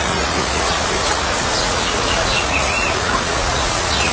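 A few short bird chirps over a steady outdoor hiss and low rumble, the chirps coming mainly about three seconds in and again near the end.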